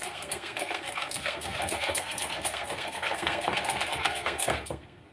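Wire whisk beating thin besan batter in a bowl: a fast, steady run of clicks and scrapes against the bowl that stops about four and a half seconds in.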